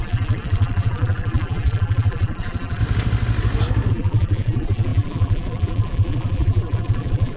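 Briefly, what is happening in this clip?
CFMoto 400NK motorcycle's parallel-twin engine running steadily at low revs while the bike is ridden slowly off-road.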